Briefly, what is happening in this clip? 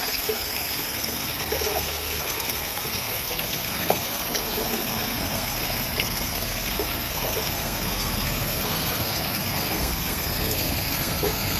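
Water running and trickling steadily, as from a garden fountain or small stream.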